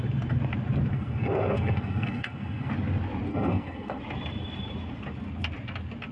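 Clicks and rustling of a car's wiring harness and plastic dashboard parts being handled by hand, over a steady low rumble. There is a louder rustle about one and a half seconds in and another about three and a half seconds in.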